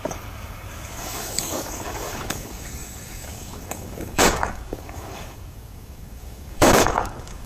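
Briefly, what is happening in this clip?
Korsar-2 firecrackers exploding one after another: about ten powerful, sharp bangs at irregular intervals, several coming in quick pairs or clusters, each trailing off briefly.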